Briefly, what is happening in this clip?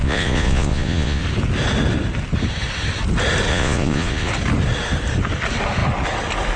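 Wind buffeting an action-camera microphone as a mountain bike runs fast down a dry, rocky dirt trail. Knobby tyres roll over loose ground, and the bike knocks and rattles over bumps and stones.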